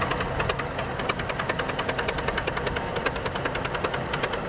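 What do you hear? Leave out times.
Rock Island Plow Co. Heider friction-drive tractor's engine running while pulling a plough, with a fast train of knocks; the engine is not running too well.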